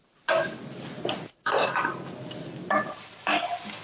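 Cooking utensil knocking and scraping against a pan while stirring: about five separate sharp clicks and knocks, some with a short metallic ring. The sound drops out completely for moments in between.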